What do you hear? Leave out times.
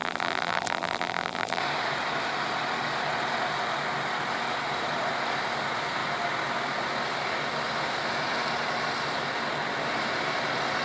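Self-propelled forage harvester and the tractor alongside it running steadily while chopping the crop and blowing it into the trailer: an even, unbroken drone of engines and cutting machinery.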